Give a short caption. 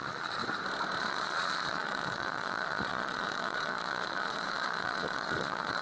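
Boat engine running steadily, heard from on deck, with a few short knocks.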